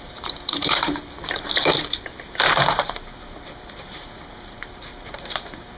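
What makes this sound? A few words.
wrench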